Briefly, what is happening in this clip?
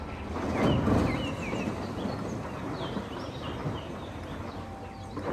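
The diesel engine of a heavy earthmoving machine runs steadily while a bucketload of dirt pours into a dump truck's bed.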